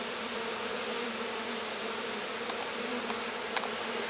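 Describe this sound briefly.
A mass of honeybees buzzing at the hive entrance as the colony swarms.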